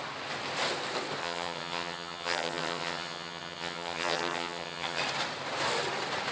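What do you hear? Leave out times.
Wet concrete running down a ready-mix truck's chute into the sidewalk forms while shovels work it.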